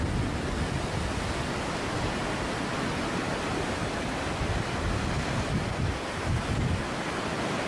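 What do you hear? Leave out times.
Steady rush of sea surf and wind, with a few brief low thumps of wind buffeting the microphone.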